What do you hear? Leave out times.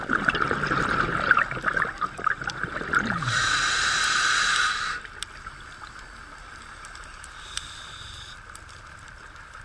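Scuba diver's regulator breathing underwater.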